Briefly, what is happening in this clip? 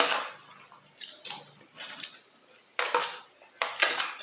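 Eating sounds: a fork scraping and tapping on a plate, and close-miked chewing of rice, pasta and chicken.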